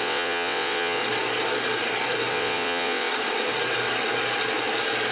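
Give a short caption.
Metal lathe running with its gear train whirring steadily, a cutting tool turning a metal blank held between the chuck and a live center down to the major diameter for a 5/8-18 thread.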